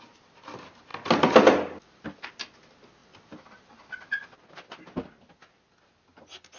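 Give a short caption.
Wooden workshop handling sounds: scattered knocks and clunks of wood as a bandsaw and wooden dolly parts are moved and fitted together.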